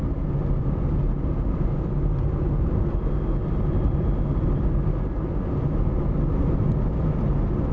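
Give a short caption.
Car driving along a road, heard from inside the cabin.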